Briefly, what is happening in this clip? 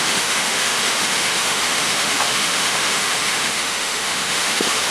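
Waterfall running: a steady rush of falling water.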